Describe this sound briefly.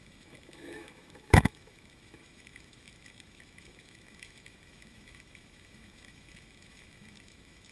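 Underwater ambience on a reef dive.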